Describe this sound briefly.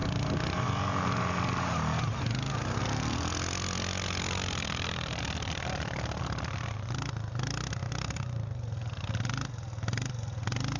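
Quad bike (ATV) engines running and revving through deep snow, one throwing up a spray of snow as its wheels spin.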